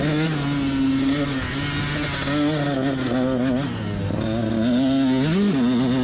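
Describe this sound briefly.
Two-stroke engine of a KTM SX 125 motocross bike revving up and falling back over and over, with quick rising sweeps in pitch as the throttle opens and closes around the track.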